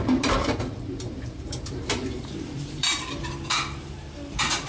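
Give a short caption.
Irregular knocks and clinks of hard objects being handled, in clusters, over a steady low background noise.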